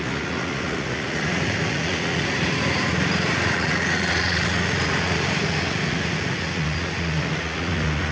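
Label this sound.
vehicle engine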